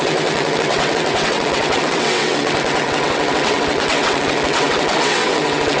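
Cruiser motorcycle engine revved hard and held at high revs, a very loud stream of rapid exhaust pulses with a couple of brief dips in pitch, revved for a sound-level (decibel) measurement in a loudest-exhaust contest.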